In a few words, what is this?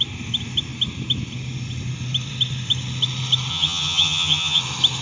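animal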